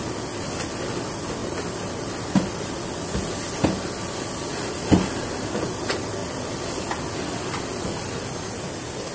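Canister vacuum cleaner running steadily while hoovering a tiled floor, with a handful of short knocks as the wand and hose are moved about and bump against things.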